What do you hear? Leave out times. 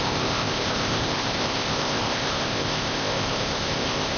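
Mountain waterfall pouring into a rocky plunge pool: a steady, even rush of falling water.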